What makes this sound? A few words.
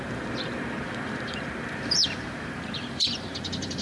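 sparrow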